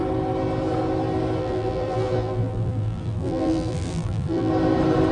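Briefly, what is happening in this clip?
CSX locomotive's air horn sounding a chord in the grade-crossing pattern.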